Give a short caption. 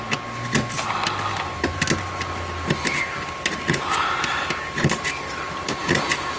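Small hand tools, a screwdriver and needle-nose pliers, clicking and tapping against the plastic and metal knob fittings on top of a Baofeng UV-5R handheld radio, irregularly.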